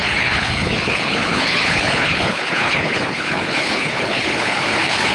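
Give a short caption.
Airbus A330-243's twin Rolls-Royce Trent 700 turbofans at takeoff power during the takeoff roll: a loud, steady jet roar.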